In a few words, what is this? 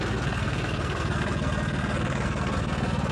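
tractor engine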